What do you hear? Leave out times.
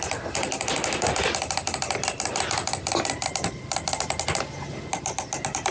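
Jitter clicking on a Dell office mouse's button.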